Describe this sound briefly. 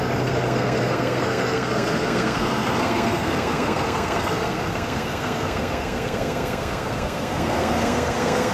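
Steady city road traffic noise.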